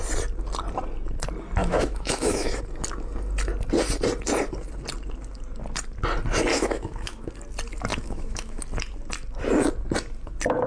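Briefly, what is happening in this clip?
Close-miked eating of braised pig's trotters: repeated bites and chewing, coming in irregular bursts.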